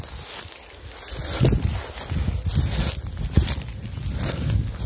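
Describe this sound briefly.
Footsteps wading through long, dry rough grass and weeds, with the stems rustling and swishing against the legs at irregular steps.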